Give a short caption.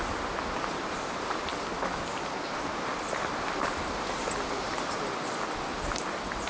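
Footsteps walking on a gravel trail: scattered, irregular crunches over a steady background hiss.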